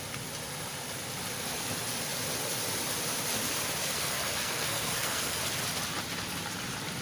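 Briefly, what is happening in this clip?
A Honda CR-V driving slowly through a flooded road, its engine running low under a steady wash of water sloshing around its tyres. The splashing grows a little louder as the car comes close and passes.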